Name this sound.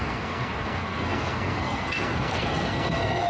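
tram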